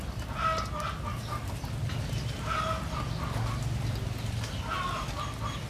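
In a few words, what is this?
chicken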